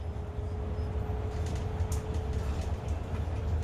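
Interior of a city bus on the move: a steady low rumble of engine and road, with a thin steady whine above it and a few faint rattles.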